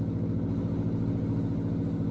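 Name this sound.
boat engine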